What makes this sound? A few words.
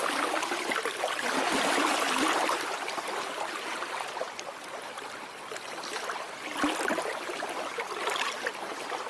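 lake waves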